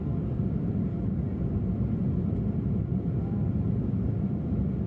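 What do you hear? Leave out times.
Steady cabin noise of a KLM Embraer E175 in flight, heard from a window seat over the wing: the deep even rush of its two GE CF34 turbofan engines and the airflow, with a faint steady tone above it.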